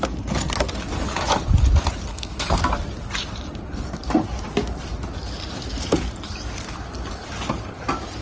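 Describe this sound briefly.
Cooking work: scattered clicks and knocks of handling food and utensils over a low steady hum.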